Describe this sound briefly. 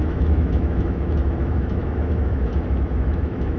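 Passenger train running at speed, heard inside the carriage: a steady low rumble with scattered light clicks and rattles.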